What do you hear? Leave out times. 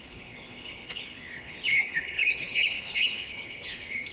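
An engine running loudly.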